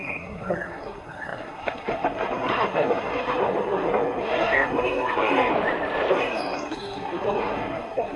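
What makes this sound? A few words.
birds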